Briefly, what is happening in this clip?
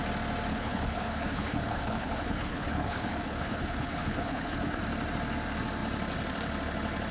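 Compact tractor engine running steadily while its hydraulic post-hole auger bores into the ground.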